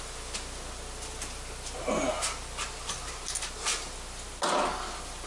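Handling noises at a workbench while a space heater's thermostat is being worked on: light clicks and rubbing, with one sharp knock about four and a half seconds in.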